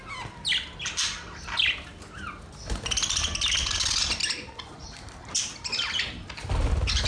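A flock of budgerigars chirping and squawking in short calls, with two louder bursts of dense chattering, one around the middle and one near the end.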